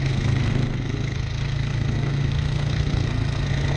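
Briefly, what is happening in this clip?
Four-wheeler (ATV) engine running steadily with no revving, a constant drone, while it tows a dirt bike on a strap.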